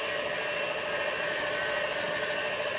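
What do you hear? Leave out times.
Small electric bench belt sander running steadily, with a duralumin airgun trigger bar held against the moving belt to smooth and flatten its rough edges, a steady motor whir with sanding hiss.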